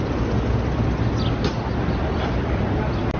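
Steady city street noise: a low traffic rumble with the general hubbub of passers-by on a busy sidewalk.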